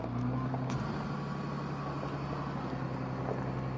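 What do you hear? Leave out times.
Jeep Liberty SUV crawling over a gravel and rock trail: engine running at low revs while tyres crunch and pop over stones.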